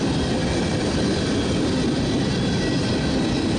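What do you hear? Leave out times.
Freight train cars (boxcars, a tank car and covered hoppers) rolling past close by.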